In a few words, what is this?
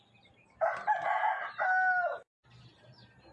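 rooster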